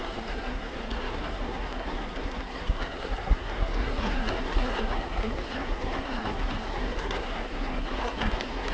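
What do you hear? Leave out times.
Steady rain falling on window glass over a low, even hum.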